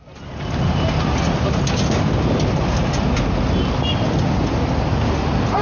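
Steady outdoor background rumble and hiss, such as distant traffic or wind, fading in over the first half second, with a few faint clicks on top.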